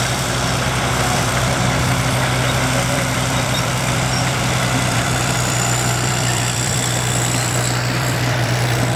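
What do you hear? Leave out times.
Diesel engine of a vintage Caterpillar crawler tractor running steadily under load as it tows a scraper across a field.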